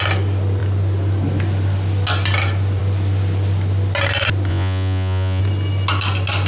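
A metal spoon scraping and clinking against the tray and banana leaf in four or five short strokes, about two seconds apart, while lime juice is spread over marinated chicken. A steady low hum runs underneath.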